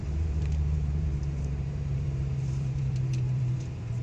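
Car engine and road noise heard from inside the cabin while driving: a steady low hum that eases a little near the end.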